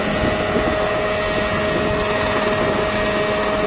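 Large unmanned helicopter's engine and rotors running as it hovers low: a steady mechanical drone with a few held tones.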